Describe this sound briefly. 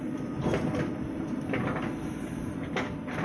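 Diesel engine of a JCB 3DX backhoe loader running steadily under hydraulic load while the backhoe arm digs soil, with scattered knocks and clanks from the bucket and arm.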